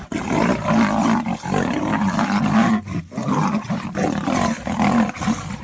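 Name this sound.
big cat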